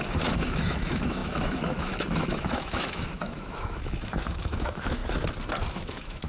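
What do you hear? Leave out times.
Downhill mountain bike rattling over rocks and roots on a dirt trail: continuous tyre crunch with dense knocks and clatter from the bike, over a low rumble.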